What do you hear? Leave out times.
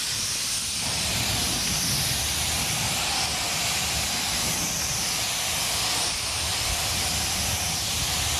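Astro Euro Pro HE gravity-feed paint spray gun spraying a coat of paint onto a car panel.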